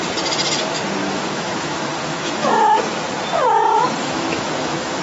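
A cat meowing twice, two short calls about a second apart, the second a little longer.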